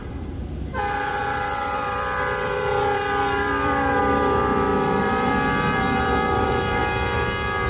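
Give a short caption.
EMD GP38 diesel locomotive's horn sounding the road-crossing warning: a long blast, a short one and another long one. Underneath is the train's rumble.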